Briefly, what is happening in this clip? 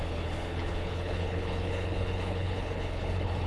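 Motorcycle engine running at low road speed, heard from on the bike: a steady low drone with some road noise.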